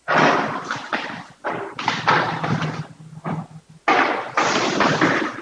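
Several bursts of nearby rustling and handling noise over a faint, steady low buzz. The buzz fits a mobile phone vibrating in another room, and it stops about three and a half seconds in.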